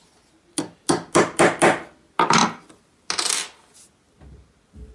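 Small hammer tapping a steel drift about eight times in quick succession, sharp ringing metallic taps, driving a plug of lead wire into a piano hammerhead to add weight. A few faint knocks near the end.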